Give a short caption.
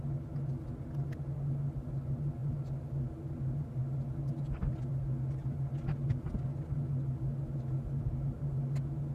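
A steady low machine hum with a couple of fainter overtones.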